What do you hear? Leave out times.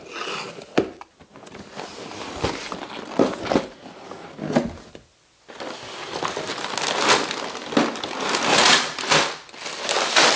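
Cardboard Lego set box being handled and opened, with paper rustling and thunks.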